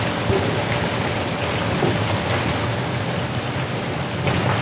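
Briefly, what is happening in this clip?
Heavy rain falling steadily.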